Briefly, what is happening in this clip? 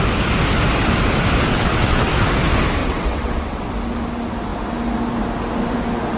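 N700A Shinkansen trains passing at high speed, around 270–280 km/h, one after another.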